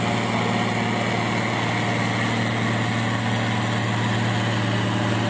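Ford TW-15 tractor's six-cylinder diesel engine running hard and steady under full load as it drags the weight-transfer sled down the pulling track.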